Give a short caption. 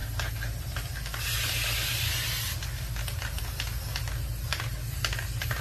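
Aerosol spray paint cans, antique gold and hammered copper, spraying in several long hissing bursts.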